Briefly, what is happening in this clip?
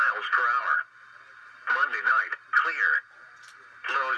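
Speech from a weather radio's loudspeaker: a National Weather Service broadcast voice talking in phrases with short pauses, thin and narrow-band.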